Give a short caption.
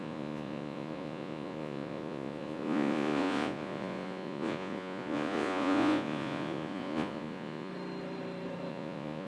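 V8 engines of NASCAR Cup stock cars running at low caution pace behind the pace car, a steady engine drone that rises and falls slowly in pitch.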